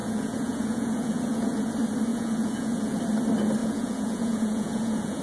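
Steady low vehicle engine drone with road noise, picked up by a police car's dashcam while it follows a backhoe along a road.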